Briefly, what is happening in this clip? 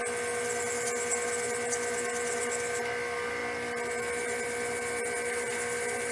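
Wood lathe running with a steady motor whine while micro-mesh sanding pads rub against the spinning Alumilite resin pen blank. The high hiss of the rubbing drops out briefly several times as the pad is lifted or changed.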